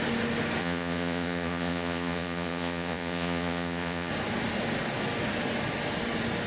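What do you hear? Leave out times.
Steady, loud drone of industrial blowers and machinery feeding the pulverized-coal burners of a coal-fired drying furnace, with a constant low hum.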